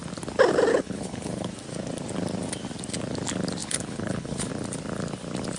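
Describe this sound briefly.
Domestic cat purring steadily and faintly while grooming.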